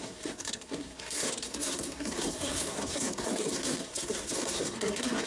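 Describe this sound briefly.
Steel foothold traps and their chains clinking and rattling against each other and the galvanized can as a bunch of them is lowered on a hook into the dye, a dense run of metal clicks with brief lulls.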